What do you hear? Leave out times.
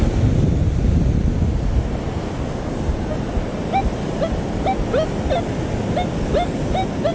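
Wind buffeting the microphone over steady surf noise.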